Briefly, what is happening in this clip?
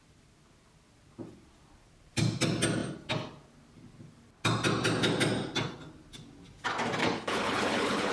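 Bench drill press running steadily, its twist bit boring into a wooden handle block held in a vise.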